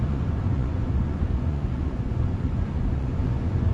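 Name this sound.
car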